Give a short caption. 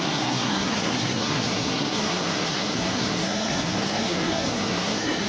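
Steady rush of a rain-swollen stream running in flood, an even noise without breaks.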